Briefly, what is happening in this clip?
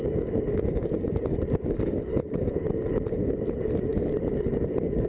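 Wind buffeting the microphone of a Garmin VIRB action camera on a bicycle descending at 30 to 40 km/h: a steady, loud, low rushing noise.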